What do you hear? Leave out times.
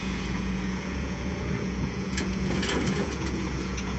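Diesel engine of a Volvo excavator running steadily while it loads a UD dump truck. Scattered knocks and clatters come as dirt and rocks drop into the steel dump bed.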